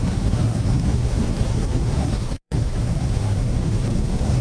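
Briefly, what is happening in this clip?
Light aircraft's engine and propeller running steadily, heard inside the cabin as a low hum under a rush of air.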